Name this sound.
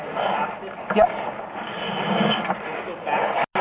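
camera cable reel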